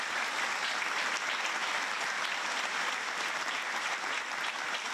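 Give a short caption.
Sustained applause, many hands clapping in a dense, even patter that holds steady without a break.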